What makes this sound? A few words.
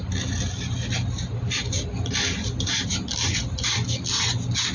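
marker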